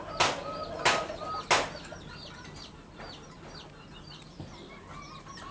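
Zebra dove (perkutut) calling on its perch: in the first two seconds three loud sharp notes about two-thirds of a second apart over a low broken coo, then quieter. Small birds chirp faintly throughout, and a quick run of short high notes repeats near the end.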